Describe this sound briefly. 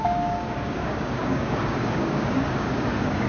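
MTR Island Line M-Train (Metro-Cammell EMU) braking into a station: its traction motors whine and the whine falls in pitch as the train slows to a stop, over a steady rumble of train and tunnel noise.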